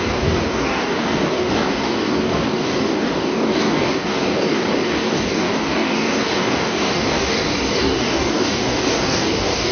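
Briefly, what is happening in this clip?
Heard from inside an R68A subway car running through the tunnel, a steady loud rumble and clatter of wheels on rail.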